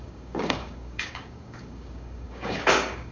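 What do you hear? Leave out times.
Clothes and hangers being handled in a wardrobe: a few short knocks and rustles.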